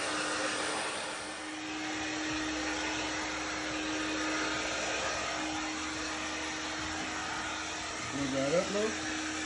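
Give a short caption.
Handheld blow dryer running steadily on a wet French bulldog's coat.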